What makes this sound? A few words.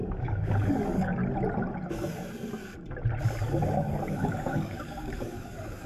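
diver bubbles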